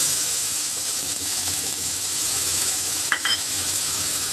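Chopped tomato and onion sizzling in hot oil in a kadhai while being stirred with a steel spoon. A brief metallic clink about three seconds in.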